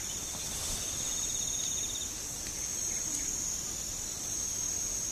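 Insect chorus in forest: a steady high-pitched buzz, with a second, lower pulsing trill that stops about two seconds in.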